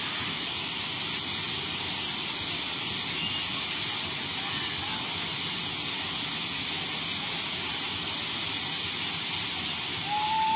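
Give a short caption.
Steady rushing hiss of heavy rain and floodwater while a suburban local train ploughs through water over the tracks.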